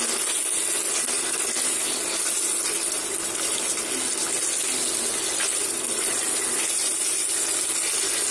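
Thick duck curry sizzling in its oil in a stainless steel pot as it is stirred with a wooden spoon, a steady hiss with faint scraping.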